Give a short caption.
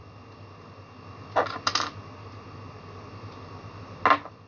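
Scattered clicks, knocks and rustles of art materials (tissue, paint bottle and its cap) being handled on a wooden table, over a steady low hum.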